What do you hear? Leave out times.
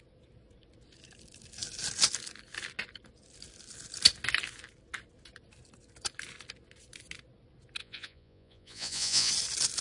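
Metal blades scraping and cutting across bars of soap, shaving off flakes and small cubes.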